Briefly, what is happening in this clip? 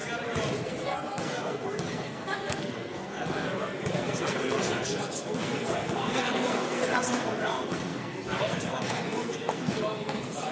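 Basketballs bouncing on a hardwood gym floor, with indistinct chatter from many voices throughout.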